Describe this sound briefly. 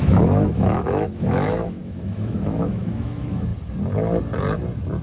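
ATV engines revving hard as the quads plough through a creek, over the rush and spray of water thrown up by their tyres.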